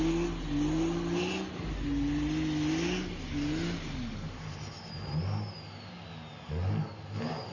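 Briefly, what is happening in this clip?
Cummins inline-six turbodiesel in a Dodge Ram pickup held at high revs through a smoky burnout, the engine note wavering up and down.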